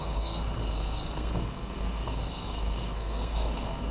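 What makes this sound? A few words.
songbird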